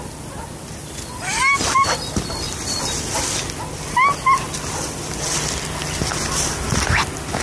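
Young tabby cat giving short, high chirping meows, two quick calls at a time, twice about two and a half seconds apart.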